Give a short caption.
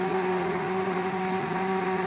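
Sport motorcycle engine running at a steady high speed alongside a car, heard from inside the car over road noise, as a drone that holds one pitch.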